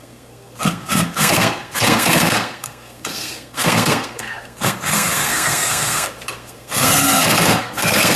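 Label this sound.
cordless drill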